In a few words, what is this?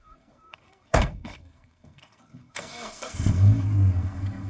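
pickup truck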